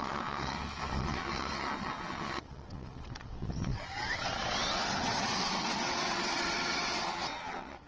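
Cordless drill with a hole saw boring into a wooden gate. It runs for about three seconds and stops. About a second later it spins up again with a rising whine and cuts for about four more seconds before stopping near the end.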